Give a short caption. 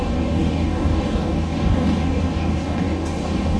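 Engines running with a steady low drone.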